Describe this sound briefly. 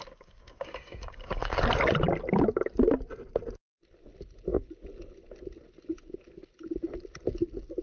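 Muffled water sounds heard through an underwater camera.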